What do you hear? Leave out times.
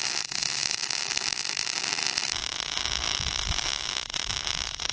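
MIG welding arc burning continuously, a steady hiss, as a fillet bead is run joining a shipping container's steel corner to a steel base plate.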